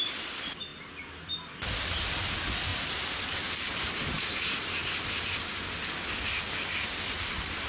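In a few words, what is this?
knife scraping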